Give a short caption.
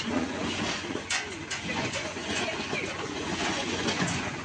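Sonalika 47 tractor's diesel engine running as it tows a trailer-mounted concrete mixer slowly over gravel, with the towed mixer rattling and clanking over the stones.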